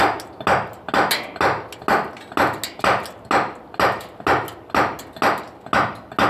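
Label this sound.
mallet and chisel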